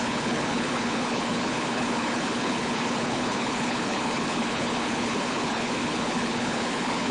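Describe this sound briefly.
Loud, steady hiss with a constant hum from a poor-quality old sermon recording, with no speech heard.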